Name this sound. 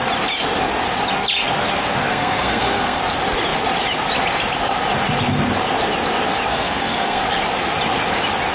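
outdoor ambience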